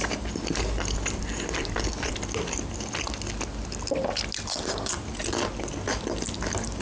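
Close-miked eating sounds: chewing and wet mouth clicks on grilled chicken, with a cluster of crisp crunches about four and a half seconds in as a raw cucumber slice is bitten.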